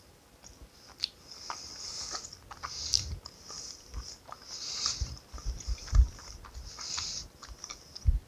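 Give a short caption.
A person chewing a mouthful of soft, chewy homemade bagel.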